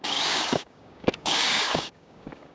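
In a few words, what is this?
power drill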